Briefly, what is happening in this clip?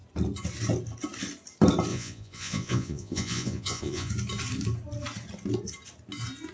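Thick pumpkin slices tossed and rubbed by hand in a stainless steel bowl while being mixed with salt and turmeric, knocking and sliding against the metal in an irregular clatter.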